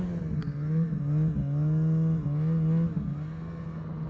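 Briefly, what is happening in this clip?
Snowmobile engine running under throttle while plowing through deep powder.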